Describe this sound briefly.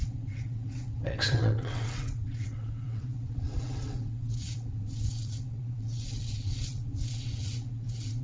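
Tatara Muramasa adjustable double-edge safety razor, set to four, scraping through lathered stubble on the jaw and neck in a quick series of short strokes.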